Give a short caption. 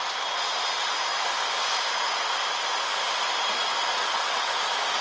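Steady cockpit noise of an ATR 72-600 turboprop airliner in flight: an even rush of engine, propeller and airflow noise with a faint high whine.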